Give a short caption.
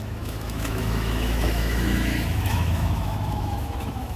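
A motor vehicle passing close by.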